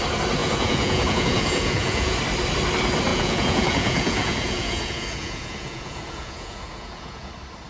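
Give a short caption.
Freight train passing at speed.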